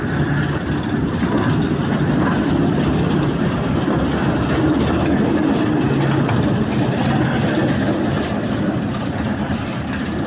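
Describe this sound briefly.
Class 08 diesel shunter's English Electric six-cylinder engine running as it moves a GWR autocoach slowly past at walking pace, growing louder as it approaches. The coach's wheels click over the rail joints.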